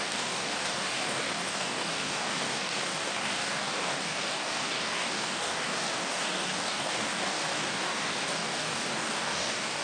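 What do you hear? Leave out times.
Steady rain falling, an even hiss that holds constant without breaks or changes.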